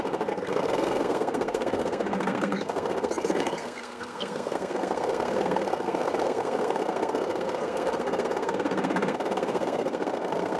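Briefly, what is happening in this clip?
Metal shopping cart rolling across a store floor, its wheels and wire basket rattling steadily, with a few brief pauses where it stops.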